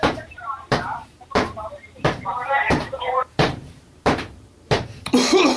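Footsteps climbing a flight of stairs: a steady run of heavy thumps, about one and a half a second, with faint voice sounds between steps and a voice starting near the end.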